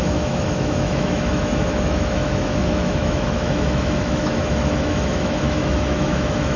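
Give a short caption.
Steady low rumble of ethanol-plant machinery with a constant hum in it.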